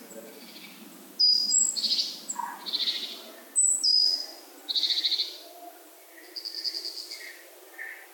Sound effects > Animals
forest birds 1
Isolated bird calls in forest. Location: Poland Time: November 2025 Recorder: Zoom H6 - SGH-6 Shotgun Mic Capsule
autumn, birds, birdsong, isolated